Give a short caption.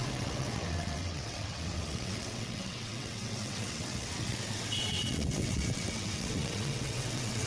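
Steady low rumble of motor vehicles running.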